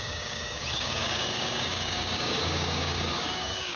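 DeWalt 20V MAX XR cordless drill running a twist bit into a pine 2x4, boring an angled pilot hole for a screw. The motor whine climbs in pitch about a second in as it speeds up, holds steady, then cuts off abruptly near the end as the trigger is released.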